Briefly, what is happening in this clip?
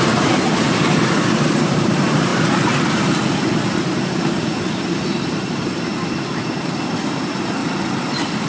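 Steady road traffic noise from passing cars and motorbikes, an even low hum without clear starts or stops.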